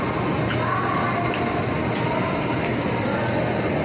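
Steady rumbling background noise in a covered parking area, with faint voices from people queuing and a few light clicks.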